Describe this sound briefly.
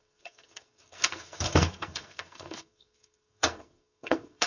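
Handling noise from cables being routed and plugged into a desktop computer case.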